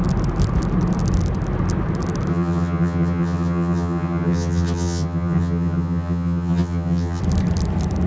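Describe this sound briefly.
Peugeot 206 1.4 HDi eight-valve common-rail turbo diesel heard from inside the cabin while driving: a steady low engine drone and tyre rumble.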